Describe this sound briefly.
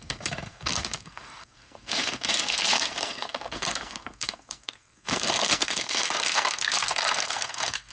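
Clear plastic LEGO parts bags crinkling as they are handled and torn open: first the large numbered bag.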